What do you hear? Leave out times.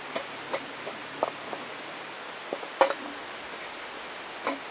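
Long-handled hoe scraping and chopping through dry grass and soil: irregular short scrapes and knocks.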